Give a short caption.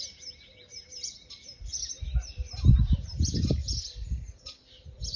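Several songbirds singing and chirping together, with many short phrases overlapping.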